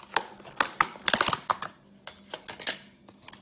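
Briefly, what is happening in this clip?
Snap-on lid of a rigid plastic takeaway food container being pried off and lifted away.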